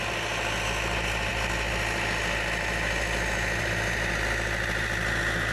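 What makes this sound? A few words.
tractor engine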